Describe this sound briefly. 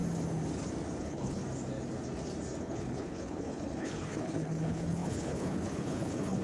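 Cabin sound of a 2002 New Flyer D40LF diesel transit bus under way: the Detroit Diesel Series 50 engine and Allison B400R automatic transmission drone steadily, the pitch stepping up and down as the bus speeds up and slows.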